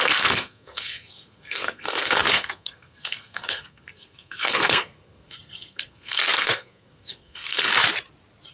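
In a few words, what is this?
book pages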